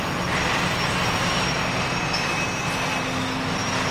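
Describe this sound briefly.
Diesel locomotives running steadily at slow speed.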